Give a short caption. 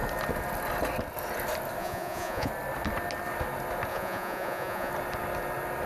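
A 12 V, 0.2 A computer fan running with a steady whir, while a few sharp knocks sound over it.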